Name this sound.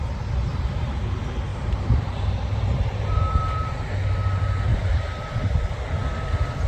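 reversing alarm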